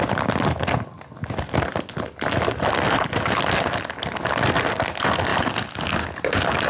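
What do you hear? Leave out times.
Clear plastic packaging bag crinkling as hands squeeze and handle it, in dense irregular bursts.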